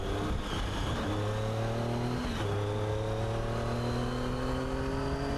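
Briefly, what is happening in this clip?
Triumph Tiger 800's three-cylinder engine pulling away and accelerating hard, its pitch climbing in each gear and dropping back at several upshifts.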